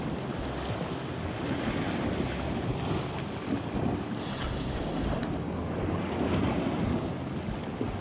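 Sea water splashing and lapping against a small boat's hull, with wind buffeting the microphone.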